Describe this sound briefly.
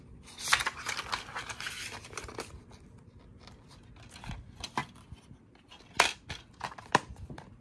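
A plastic DVD case being handled, opened and shut: a series of sharp clicks and snaps, with two longer stretches of rustling and scraping.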